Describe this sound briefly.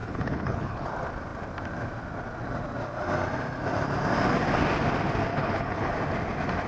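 Honda CB 500F parallel-twin engine running steadily under way, with road and wind noise.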